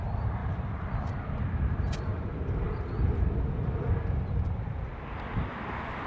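Airbus A321neo jet engines (CFM LEAP-1A) running as the airliner rolls out along the runway after landing: a steady low rumble with a hiss above it.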